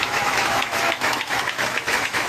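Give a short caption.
Audience applauding: many people clapping, starting at once and holding steady.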